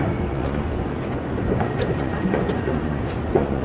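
A boat engine running steadily with a low rumble, with a few sharp clicks spread through it.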